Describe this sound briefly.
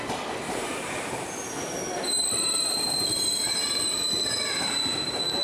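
Indian Railways passenger coaches rolling past along the platform line: a steady rumble of wheels on rail.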